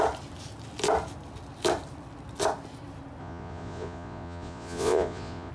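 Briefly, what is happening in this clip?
Kitchen knife chopping curly kale on a wooden cutting board.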